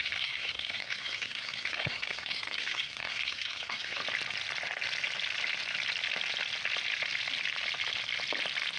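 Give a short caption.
Whole yellowtail scad fish frying in hot oil in a wok.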